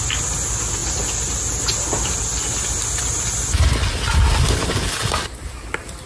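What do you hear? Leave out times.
Light clicks and taps of a metal ladle and chopsticks on a wok over a steady high hiss.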